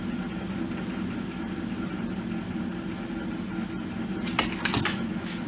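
Grapple truck's engine running steadily, driving the knuckle-boom loader's hydraulics, with a few sharp cracks near the end as the grapple grips and lifts a bundle of logs and branches.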